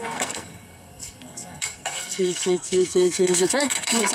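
Metal spoon scraping and clicking against a plate. About halfway in, a quick run of short pitched vocal sounds starts, then rising and falling vocal sounds, louder than the spoon.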